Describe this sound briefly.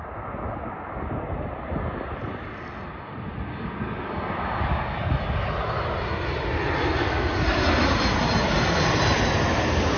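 Boeing 737 jet airliner on final approach passing low overhead.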